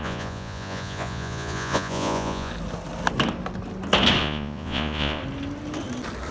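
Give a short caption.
Skateboard rolling on rough asphalt.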